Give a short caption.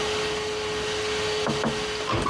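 A canister vacuum cleaner runs steadily with a constant hum.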